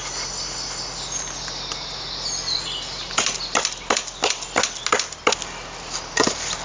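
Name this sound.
axe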